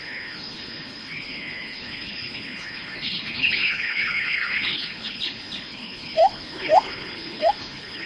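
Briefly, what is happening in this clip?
A chorus of several small songbirds chirping and trilling over a steady high whine.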